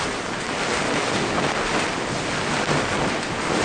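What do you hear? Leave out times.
Duvet and bedsheets rustling as two people climb into bed and pull the covers over themselves, with a few soft knocks among the rustling.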